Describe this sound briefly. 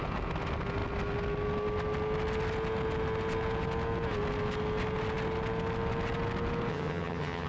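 Vehicle engine heard onboard at speed on a race track, with heavy wind rush over the microphone.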